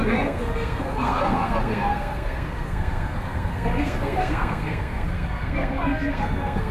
自由黃昏市場, Kaohsiung City - Walking through the market
Walking through the market
Sony PCM D50+ Soundman OKM II